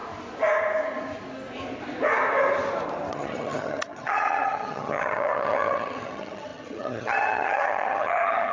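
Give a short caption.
A small dog barking over and over as it runs an agility course.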